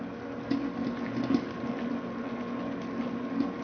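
Stand mixer running at second speed with a steady motor hum, its flat beater churning wet, high-hydration ciabatta dough with faint wet squelching. The dough is still early in kneading, before the gluten has formed.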